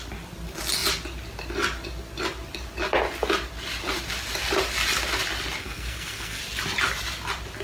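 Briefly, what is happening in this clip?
A person eating with her fingers, chewing quietly with wet mouth clicks and smacks and a few sharper bites. She is eating sticky rice with pounded pla ra fish-paste chili dip and raw vegetables.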